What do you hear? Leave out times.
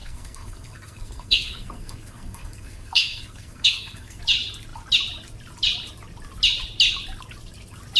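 A songbird giving repeated short, sharp call notes, some sweeping downward.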